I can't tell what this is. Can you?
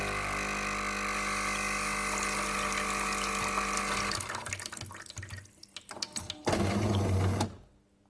Sound effects > Other mechanisms, engines, machines
coffee machine
CoffeMachine and some coffe from machninecoffe Recorded that sound by myself with Recorder H1 Essential / in office